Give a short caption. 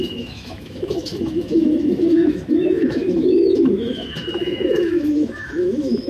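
Fantail pigeons cooing, a continuous low warbling coo.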